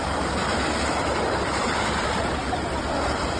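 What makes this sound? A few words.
ocean waves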